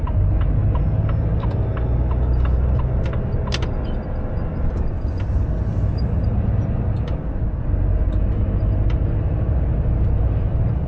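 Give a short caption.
Volvo FH 460 truck's 13-litre six-cylinder diesel engine running under way at low town speed, heard from inside the cab together with road noise as a steady low rumble.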